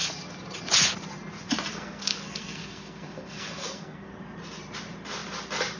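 Rustling and scuffing from a handheld phone being moved about, a string of short soft brushes that stop about five and a half seconds in, over a steady low hum.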